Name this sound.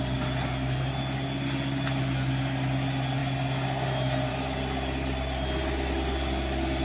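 excavator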